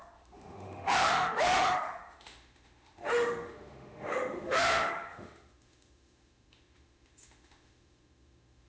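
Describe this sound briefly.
A young dog barking in repeated loud volleys of quick barks at an old dog that does not respond because it is deaf.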